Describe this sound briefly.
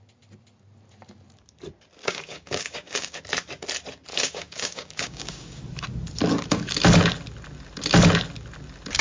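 Hands pressing, folding and squeezing slime, making a run of small sticky clicks, pops and crackles.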